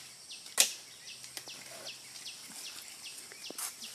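Two sharp chops within the first second, the second the louder, as a knife hacks at the stalk of a jackfruit hanging on the tree.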